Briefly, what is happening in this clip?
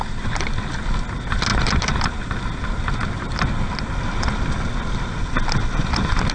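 Mountain bike descending a rough dirt trail: a steady low rumble of tyres and wind, broken by frequent sharp knocks and rattles as the bike goes over bumps.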